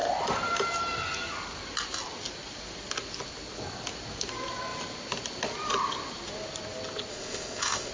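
Small irregular clicks and ticks of a precision screwdriver working the tiny screws out of a phone's plastic back cover.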